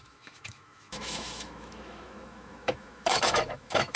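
Washing up by hand in a small sink: a bowl and utensils clink and knock against each other in a plastic washing-up bowl, with several sharp clatters in the second half. A steady hiss starts about a second in.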